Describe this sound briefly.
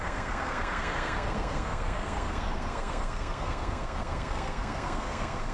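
Steady low wind rumble and road noise from riding along, with short bird chirps now and then and a few sharp clicks.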